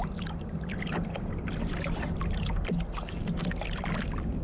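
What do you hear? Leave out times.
Water slapping and sloshing against a plastic fishing kayak's hull over a steady low rumble.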